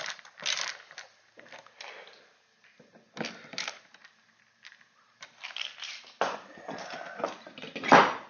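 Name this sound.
screwdriver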